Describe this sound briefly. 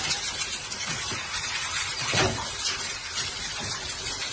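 Steady gush of running water, with a few short knocks.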